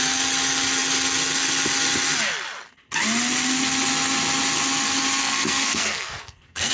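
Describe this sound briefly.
Bosch cordless screwdriver running in about five separate runs.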